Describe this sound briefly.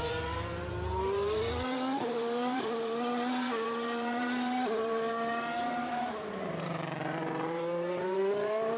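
High-revving racing engine climbing in pitch and shifting up again and again.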